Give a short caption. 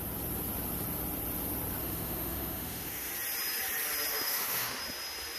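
Industrial recycling machinery running steadily, a granulator and mill line.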